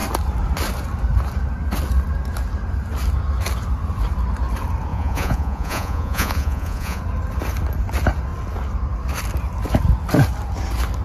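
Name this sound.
footsteps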